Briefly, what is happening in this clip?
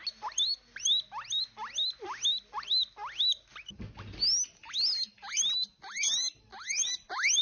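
Guinea pig wheeking.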